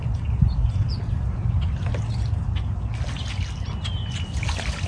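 Domestic ducks splashing and dabbling in a shallow plastic kiddie pool: small splashes and dribbles of water over a steady low rumble. A bird's thin whistled call comes about four seconds in.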